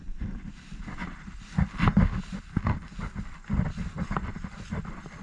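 Footsteps through dry grass and fallen leaves: irregular low thuds with scattered crisp crunches, and wind rumbling on the microphone.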